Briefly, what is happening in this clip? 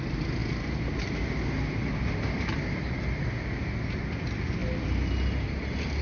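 Steady low rumble of street traffic, with a few sharp light clicks from metal tongs handling the flatbreads at the oven.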